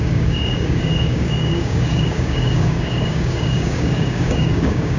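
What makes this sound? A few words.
freight train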